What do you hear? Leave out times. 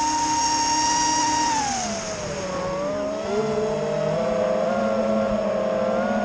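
The FPV quadcopter's four Emax Eco II 1700 KV brushless motors and propellers whining, heard through the onboard camera.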